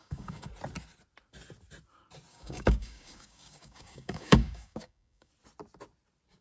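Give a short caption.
Red plastic trim removal tool prying at the plastic mounting base of a Chevy Camaro's sun visor: irregular clicks, scrapes and knocks of plastic on plastic, with a few duller thumps.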